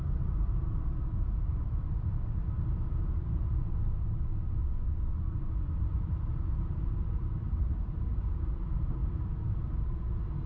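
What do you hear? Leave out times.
Mercedes-Benz MBE diesel engine of a 2007 Thomas HDX school bus running steadily with a deep, even drone.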